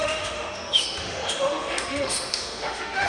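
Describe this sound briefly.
Live basketball game sound in a large, echoing gym: the ball bouncing on the hardwood court amid players' and spectators' voices.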